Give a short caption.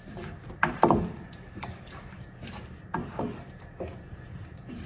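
Wooden spatula stirring thick, creamy curry in a stainless steel pot: faint scrapes and soft knocks against the pan.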